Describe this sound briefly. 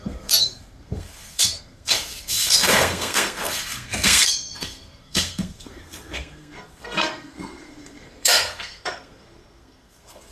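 Steel tubes and fittings of an IKEA RIGGA clothes rack clinking and knocking as they are handled and fitted together: about a dozen sharp clinks, several with a short metallic ring.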